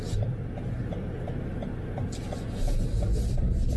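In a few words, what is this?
car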